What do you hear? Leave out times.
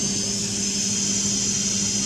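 Steady hiss of gas flowing from a CareFusion Infant Flow SiPAP driver through its patient circuit during setup and calibration. A steady low hum runs underneath.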